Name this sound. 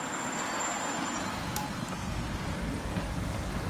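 road traffic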